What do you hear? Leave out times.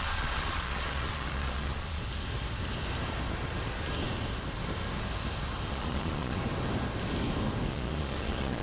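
Car driving on rain-wet city roads.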